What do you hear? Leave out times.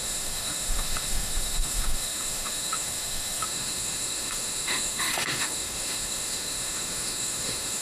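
A steady high-pitched whine, with a few sharp clicks and a stretch of clatter from small hand tools working on wiring.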